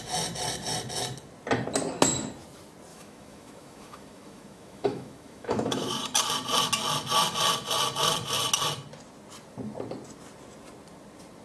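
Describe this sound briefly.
Coping saw cutting curved jigsaw-puzzle lines through a thin board with quick, rasping back-and-forth strokes.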